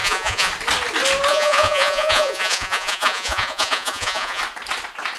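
Small audience applauding at the end of a poetry reading, with a drawn-out call from one listener in the first couple of seconds; the clapping fades out near the end.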